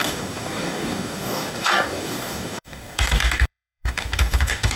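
Rapid typing clicks, like keys of a typewriter or keyboard, in two quick runs starting about three seconds in, then cutting off suddenly. Before them, faint room noise with a single sharp knock about two seconds in.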